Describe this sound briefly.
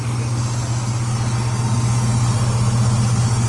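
Steady low electric hum from a drinking fountain that is stuck running.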